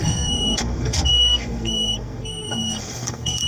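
A car's interior warning chime beeping steadily, about two short beeps a second, over a low hum, with a few sharp clicks in between.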